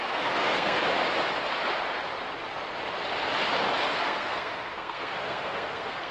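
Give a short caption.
Small waves washing onto a shore.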